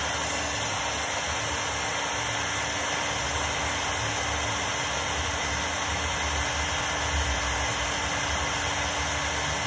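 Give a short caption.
Electric blower running steadily: a constant rush of blown air with a faint steady hum.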